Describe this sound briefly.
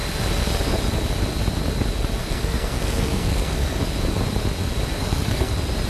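Multirotor camera drone hovering: its propellers give a steady high whine over a heavy rumble of wind on the microphone.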